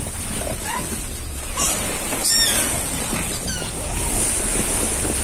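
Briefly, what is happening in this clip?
Young kittens giving faint, high-pitched mews: a few short cries.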